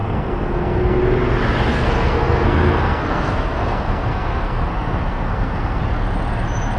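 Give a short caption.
Heavy Class 8 diesel trucks passing one after another on a city road, engines and tyres rumbling over steady traffic noise.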